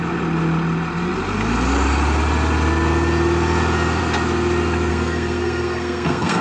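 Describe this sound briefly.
Rear-loading garbage truck close by, its diesel engine running loud, the revs dropping and climbing again as the hydraulic packer cycles, with a few sharp knocks of carts and metal.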